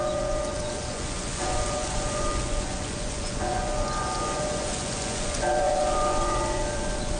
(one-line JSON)
{"title": "Povoa Das Leiras, church bells from Candal - church bells from Candal", "date": "2012-07-19 12:00:00", "latitude": "40.85", "longitude": "-8.17", "altitude": "715", "timezone": "Europe/Lisbon"}